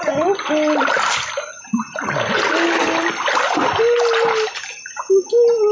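Shallow stream water splashing and sloshing in irregular surges as people wade through it.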